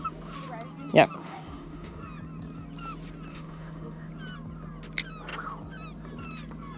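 Many birds calling from a flock, a continual scatter of short, faint, overlapping calls, over a steady low hum, with a single sharp click about four and a half seconds in.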